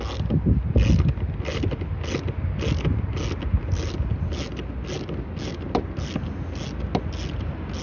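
Small socket ratchet clicking as it loosens a hose-clamp screw on a car's air intake hose, a burst of clicks on each back-swing about twice a second, with two sharper clicks near the end.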